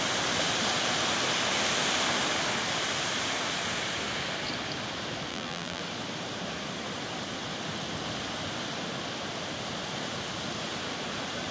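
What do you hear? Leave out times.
Surf breaking on the beach.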